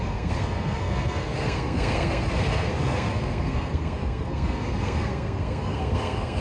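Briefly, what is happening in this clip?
Freight train of autorack cars rolling steadily past, a continuous noise of steel wheels on rail, with wind buffeting the microphone.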